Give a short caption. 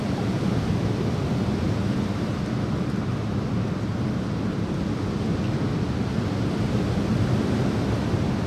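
Steady rain falling onto a swimming pool's surface, an even hiss with no single loud event.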